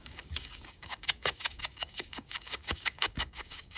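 Small paper labels and a crafting tool being handled: a quick, irregular run of faint, crisp clicks and taps.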